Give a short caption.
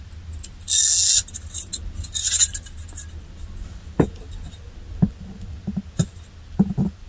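A beaded necklace strand being untangled by hand.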